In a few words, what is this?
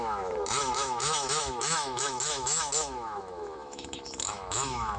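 RC car engine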